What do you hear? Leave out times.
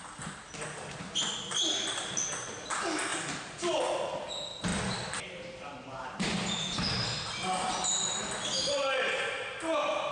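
Table tennis rallies: a plastic table tennis ball clicking back and forth off bats and the table in a series of quick taps, with pauses between points and voices in the background.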